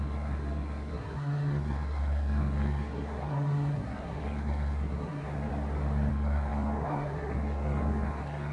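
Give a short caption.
Aircraft flying overhead: a steady low drone that swells and fades.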